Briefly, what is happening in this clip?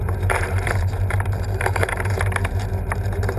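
The sculpture's drive mechanism running steadily: a constant low motor hum with an irregular churning rush over it as the tank's contents are stirred and the felt balls are tossed about.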